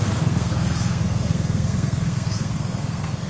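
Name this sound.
vehicle engine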